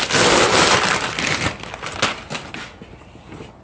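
Rustling and scraping of handling noise against the microphone of a handheld phone or camera, loudest in the first second and a half, then dying away into a few light clicks.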